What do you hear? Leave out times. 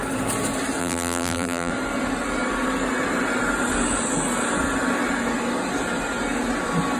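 Eufy robot vacuum running on a hardwood floor, its motor and brushes giving a steady hum.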